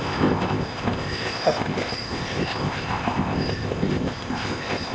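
Steady wind noise buffeting the microphone, with the wash of waves on open water.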